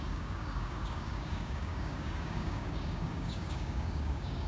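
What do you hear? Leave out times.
Sparrows chirping now and then in short, faint calls over a steady low rumble.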